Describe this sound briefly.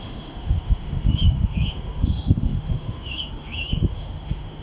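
Birds calling in short, scattered chirps.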